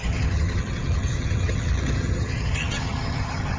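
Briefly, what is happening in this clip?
A truck engine running at close range, a steady low rumble with people talking faintly in the background.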